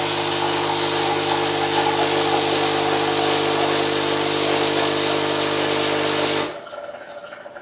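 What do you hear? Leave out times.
DeLonghi Magnifica ESAM 4500 espresso machine's vibration pump buzzing steadily with a hiss while it brews a coffee.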